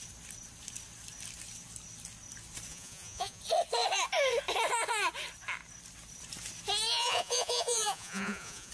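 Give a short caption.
A toddler laughing and squealing in short bursts, a handful of times.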